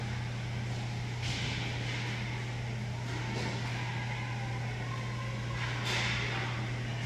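Inline hockey play on a plastic sport-tile rink: a steady low hum underneath, with a few sharp clacks and scrapes from sticks, puck and skate wheels on the tiles, one about a second in and a louder stretch around five and a half seconds in.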